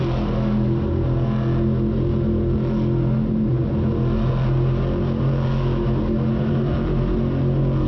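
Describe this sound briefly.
Monster truck engines, supercharged big-block V8s, running loud with several trucks at once. The engine note steps up and down in pitch as the trucks are throttled on the arena floor.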